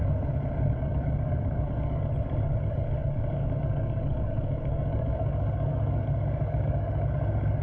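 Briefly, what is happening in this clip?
Motorcycle engine running, heard from on the bike.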